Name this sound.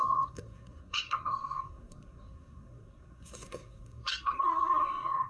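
cockatiel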